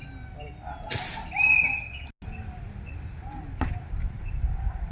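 A volleyball struck hard by a player's hand: one sharp slap about four seconds in. Before it, about one and a half seconds in, a brief high-pitched call, over a low rumble of wind.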